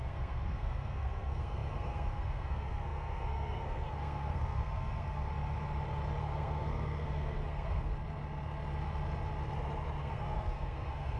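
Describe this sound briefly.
Car driving: a steady low rumble of engine and road noise.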